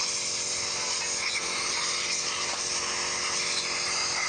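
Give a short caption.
Compressed-air spray gun hissing steadily as it sprays cleaning liquid onto a bare engine block, with a steady hum underneath.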